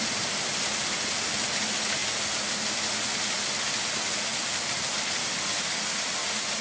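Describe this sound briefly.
Steady rushing outdoor noise, even and unbroken.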